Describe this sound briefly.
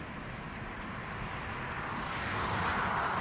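Outdoor road traffic: about five vehicles swell up and fade as they pass one after another over a steady background rumble with a faint low hum.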